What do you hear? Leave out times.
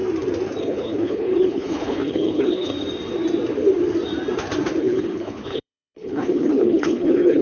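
Flock of Banarasi domestic pigeons cooing continuously, many birds overlapping into a steady low chorus.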